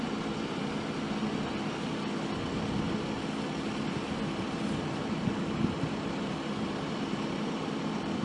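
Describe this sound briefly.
Heavy machinery's diesel engine running steadily.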